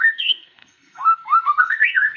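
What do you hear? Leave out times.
White-rumped shama singing: a long phrase of loud, clear whistled notes gliding up and down, opening with a fast trill.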